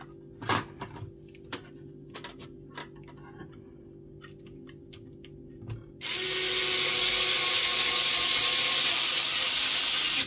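Pen-style electric precision screwdriver running steadily for about four seconds, driving in the fan housing's retaining screw, then stopping abruptly. Light clicks and taps of handling come before and after.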